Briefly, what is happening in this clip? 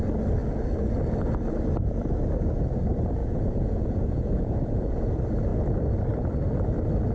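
Wind rushing over the camera and the rumble of mountain bike tyres rolling down a rough dirt and gravel trail.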